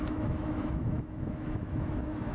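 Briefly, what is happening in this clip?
Polish EP07 electric locomotive and its passenger coaches rolling slowly past along the platform. A steady rumble carries a steady hum that is loudest as the locomotive goes by, with scattered clicks of wheels over the rails.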